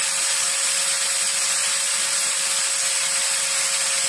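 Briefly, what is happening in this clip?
Angle grinder with a sanding disc running at a steady whine while it grinds the edge of a dull wood chisel, throwing sparks.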